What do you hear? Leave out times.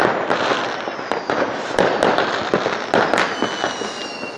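Fireworks going off in rapid succession.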